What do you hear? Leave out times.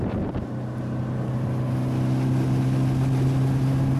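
Bass boat outboard motor accelerating.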